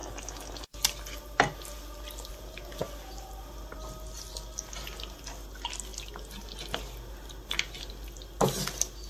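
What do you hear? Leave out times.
Mostly near silence with a low hum, broken by a few soft clicks and drips.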